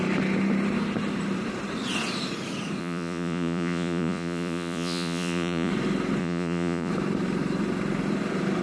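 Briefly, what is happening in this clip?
Go-kart engine running on track, its pitch rising and falling as the throttle comes on and off, with a few sharp knocks along the way.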